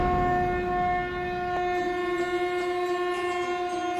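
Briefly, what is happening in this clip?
Conch shell (shankh) blown in one long, steady, horn-like note.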